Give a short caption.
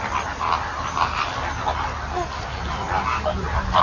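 A large flock of waterbirds calling without pause, a dense goose-like honking chatter.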